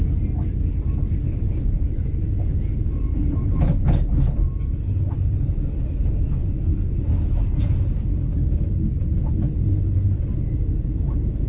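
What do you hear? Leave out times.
Steady low rumble of a moving passenger train, heard from inside the carriage.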